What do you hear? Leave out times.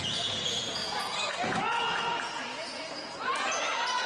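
Indoor basketball game: a basketball bouncing on the hardwood court amid shouting voices of players and benches, echoing in a large gym.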